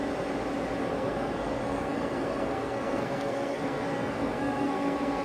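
Steady machine hum with a constant low tone: a Mazak Quick Turn 10N CNC lathe idling after its threading cycle has finished.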